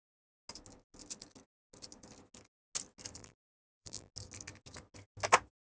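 Plastic mains plug being handled and opened up for wiring: irregular bunches of small clicks, taps and scrapes of its plastic housing and parts, the loudest a little before the end.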